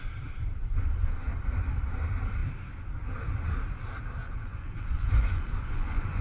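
Wind buffeting the camera microphone as a snowboard runs fast over hard-packed groomed snow, a steady low rumble with the hiss and scrape of the board's base and edges on the piste.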